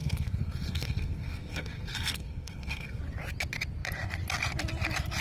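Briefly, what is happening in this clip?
Scattered sharp clicks and short scrapes of a thin metal pick working against conch shells as the meat is pried out.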